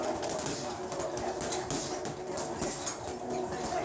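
Punches from 20-ounce Ringside boxing gloves landing on a hanging heavy bag: several sharp thuds at an irregular pace, the strongest near the middle, over a steady background drone.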